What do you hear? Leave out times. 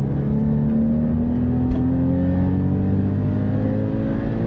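Porsche sports car's engine heard from inside the cabin while being driven hard on a track. Its pitch climbs under acceleration, drops sharply at each gear change, and falls away several times when it slows.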